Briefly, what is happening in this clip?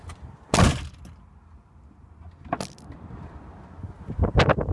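Knocks and clicks from things being handled in a van's cab, over a low steady rumble.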